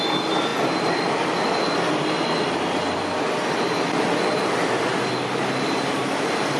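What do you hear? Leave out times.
Passenger train coaches rolling along the track, a steady rumble of wheels on rail that fades slowly as the train moves away.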